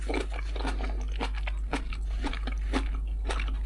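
A person chewing a mouthful of food close to the microphone: irregular wet crunches and mouth clicks, several a second.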